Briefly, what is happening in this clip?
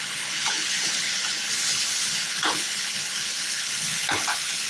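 Sliced bitter gourd and potato sticks sizzling as they fry in oil in a pan, with a spatula scraping and knocking against the pan a few times while they are stirred.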